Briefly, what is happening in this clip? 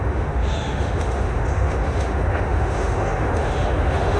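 Small birds chirping a few times in short notes, some sliding down in pitch, over a steady low rumble that slowly grows louder as a distant train approaches down the track.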